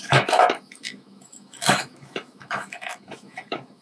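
Kitchen knife cutting through a cooked pork rib on a wooden cutting board, with metal tongs holding the meat: a series of short knocks and scrapes, the loudest about half a second in.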